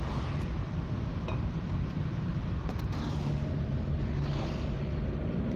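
Car driving along a street: steady low rumble of engine and tyre noise.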